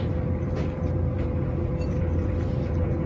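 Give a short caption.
A cat eating dry kibble from a bowl: scattered faint crunches and clicks, over a steady low background hum.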